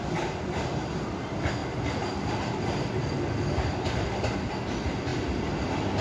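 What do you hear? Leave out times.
Vande Bharat Express electric train set rolling into the station with a steady running noise and light wheel clicks over the rails.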